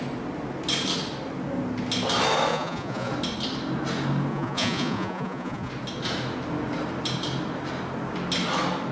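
Pull-ups on a wall-mounted metal pull-up bar: a hissy breath about every second and a half, one per rep, with light metallic clinks and creaks from the bar.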